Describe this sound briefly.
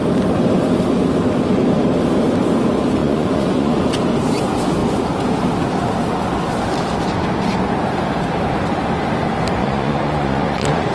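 Inside a moving car: steady engine and tyre rumble from driving on a paved road, with a few faint, scattered ticks.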